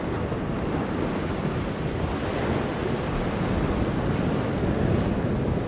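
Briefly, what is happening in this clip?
Ocean surf churning and washing below, with steady wind on the microphone.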